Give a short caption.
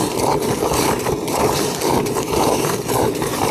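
Cow being milked by hand from both sides at once: jets of milk squirting into a part-filled pail in a quick, even rhythm of strokes.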